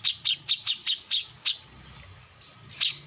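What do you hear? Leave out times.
Songbird calling.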